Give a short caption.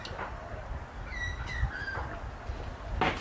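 Birds chirping in short runs of calls.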